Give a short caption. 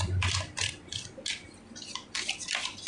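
A deck of oracle cards being shuffled by hand.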